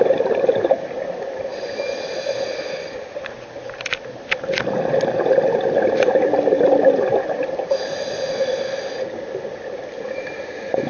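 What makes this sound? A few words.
scuba regulator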